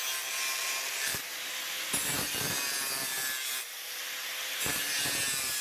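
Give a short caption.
Electric angle grinder with an abrasive sanding disc grinding a steel knife blade: a continuous motor whine over a harsh rasp, its pitch wavering as the disc bites. The tone changes abruptly a few times.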